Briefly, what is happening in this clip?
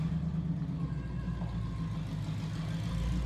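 Truck engine running at idle, with a steady low pulsing beat.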